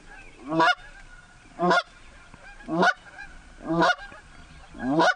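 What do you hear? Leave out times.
Canada goose calling blown by a hunter.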